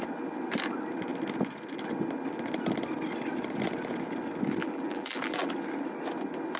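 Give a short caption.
Small metal model-locomotive parts faintly clicking and scraping as they are handled and fitted together by hand.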